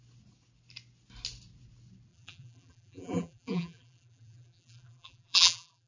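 Cooked Dungeness crab shell being pulled apart by hand and eaten: a few short cracks and crunches with chewing and mouth sounds, the loudest crunch near the end.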